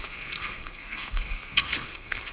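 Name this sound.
footsteps in snow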